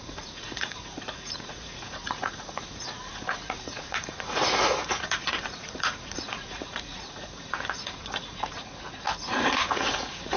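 A Jindo dog licking ice cream from a plastic cup: a run of small wet clicks from its tongue and mouth, with two longer noisy stretches, one about halfway and a louder one near the end.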